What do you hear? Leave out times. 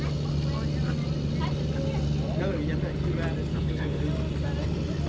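Outdoor field ambience: a steady low mechanical hum, like a distant engine, with faint voices of people far off.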